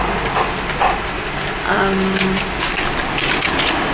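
Plastic packaging crinkling and rustling as it is handled, with scattered light clicks.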